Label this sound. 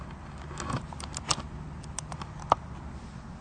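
camera handling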